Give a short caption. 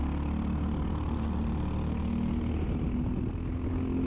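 Briggs & Stratton LO206 four-stroke single-cylinder kart engine at racing speed, its pitch climbing as it accelerates and falling as it slows for corners.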